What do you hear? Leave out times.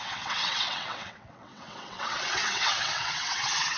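Tesla Model S P85's tyres spinning and throwing snow as the car slides sideways, heard as a loud rushing hiss. It comes in two long surges.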